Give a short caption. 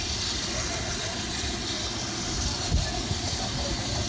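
British Railways Standard Class 7 steam locomotive No. 70000 Britannia approaching, a steady hiss and low rumble slowly growing louder as it nears.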